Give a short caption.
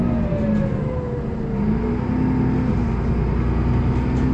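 Transbus Trident 2 double-decker bus driving along, heard from inside on the upper deck: a steady engine and drivetrain hum over road rumble.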